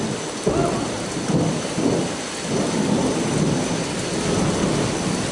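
Heavy rain falling during a thunderstorm, with thunder rumbling in surges.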